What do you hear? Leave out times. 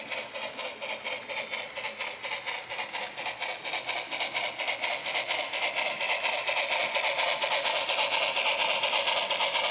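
Model B&O EM-1 2-8-8-4 steam locomotive and its freight train running past, a fast steady clicking with steam-engine hiss.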